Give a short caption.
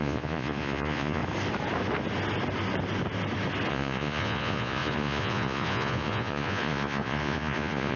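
Honda automatic scooter's engine running steadily under way, its low hum mixed with heavy wind noise on the microphone and the sound of passing road traffic.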